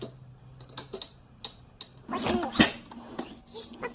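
Glass wine bottles knocking and clinking against each other and a metal wine rack as they are laid in: a few light taps, then a louder clatter a little past halfway.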